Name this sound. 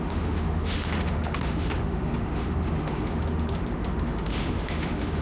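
paper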